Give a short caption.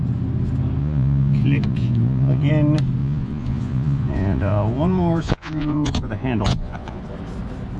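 Plastic door-panel clips clicking as a car's interior door trim panel is pressed back onto the door, with sharp clicks scattered through. Under them, a car engine runs in two long stretches.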